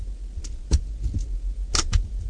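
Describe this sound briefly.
Boiled potatoes being crushed with the bottom of a drinking glass on a baking tray.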